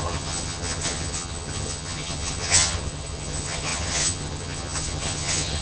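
Kitchen knife slicing a salted mackerel fillet on paper over a cutting board: a series of short scratchy cuts, the loudest about two and a half seconds in.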